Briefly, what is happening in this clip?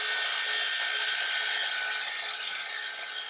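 Handheld power tool running at speed as it roughens the ground cast-iron ways of a mill saddle, so that Turcite epoxy will bond.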